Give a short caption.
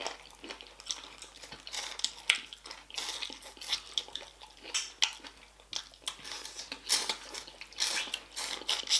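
Close-miked wet eating sounds from two people eating spicy chicken feet in sauce with their hands: irregular chewing, sucking on the bones and lip-smacking, heard as many sharp wet clicks and smacks, a few much louder than the rest.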